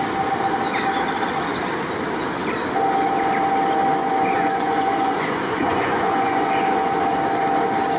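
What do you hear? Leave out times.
Small songbirds chirping and twittering in short scattered calls over a faint outdoor hiss.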